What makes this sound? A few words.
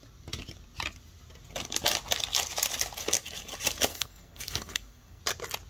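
card pack wrapper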